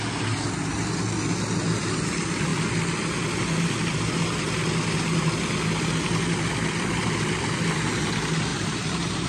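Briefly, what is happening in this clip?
Wet/dry shop vacuum running steadily, drawing the air out from behind a newly hung vinyl pool liner so the liner sets against the walls and floor.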